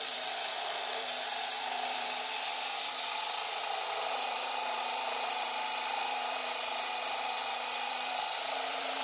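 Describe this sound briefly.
Cordless drill spinning a core bit that grinds a hole into granite: a steady drilling whine over a grinding rasp, its pitch dipping briefly a few times.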